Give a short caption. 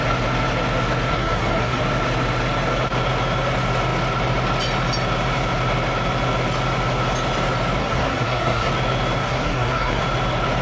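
Loud, steady engine noise with a constant hum.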